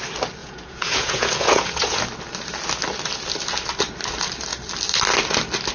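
Crinkling and rustling of the wrapping on a rolled diamond painting canvas as it is handled and unwrapped, in irregular crackly bursts that are loudest near the end.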